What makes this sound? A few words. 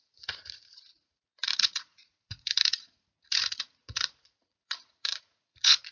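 tape runner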